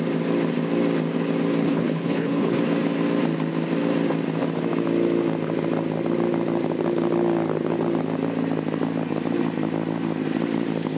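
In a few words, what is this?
motorcycle engine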